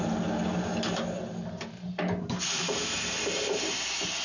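Valve-seat cutting machine running with its cutter in a Panhead cylinder head's valve seat, a steady motor hum. About two seconds in there is a sharp click, and for the last two seconds a loud hiss of air that cuts off suddenly as the cutter is lifted off the seat.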